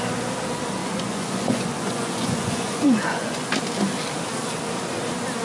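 Honeybee colony buzzing inside a wooden hive box, a steady low hum heard close against the side of the hive, with a couple of faint clicks.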